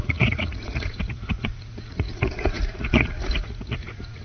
The Old Fire Station, Oxford, Oxfordshire, UK - Sonic Spindling at 'Playground on Fire'
This is the sound of my sonic spindle spinning yarn, as recorded through my little peavey mixing desk, and 'collected' by my Jez Riley French contact microphones. To explain a bit the context: 'Playground on Fire' was an event co-ordinated by my good comrade Stavroula Kounadea, which involved many artists taking over the Old Fire Station in Oxford for a day, to present myriad performances of all kinds in a day long ART extravaganza. I took this opportunity to develop the 'sonic spindling' concept which I developed in 2012, and set about turning a landing area by the stairs into a spindling performance area. My sonic spindle is a support spindle (i.e. it spins while balancing on a surface) which I made out of a double-pointed needle, some epoxy putty, and a selection of bells. I spin this device like a little spinning top inside a wooden bowl, to which I attach some contact microphones with blu-tack.